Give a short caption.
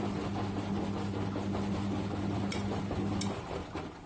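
A 1994 Bompani BO27027 washer-dryer tumbling a wash.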